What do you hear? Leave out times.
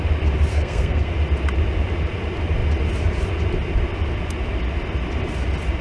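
Steady low rumble of a car's engine and tyres heard from inside the cabin, driving slowly over snow-covered road.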